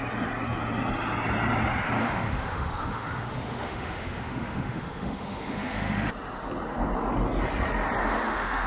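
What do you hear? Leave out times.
Road traffic passing close by: engine and tyre noise rises and falls as cars and a van go past.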